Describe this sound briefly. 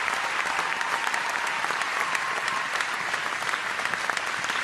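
Audience applauding: a dense, steady clapping of many hands that holds at the same level throughout, with a few voices mixed in.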